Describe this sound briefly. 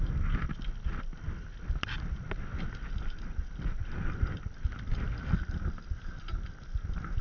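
Low rumble and handling noise picked up through the frame of a Lapierre full-suspension mountain bike by a camera mounted on it, with many small clicks and knocks throughout.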